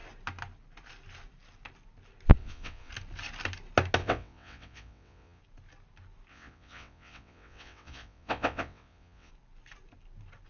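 A fork scraping and tapping against a ceramic plate while spreading mayonnaise over an egg-coated roti, in scattered small clicks. There is one sharp knock about two and a half seconds in, the loudest sound in the clip, and a few quick clicks around four seconds and near nine seconds.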